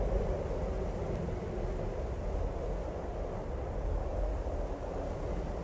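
Howling wind of a severe snowstorm: a steady, deep rush of wind that swells a little in gusts.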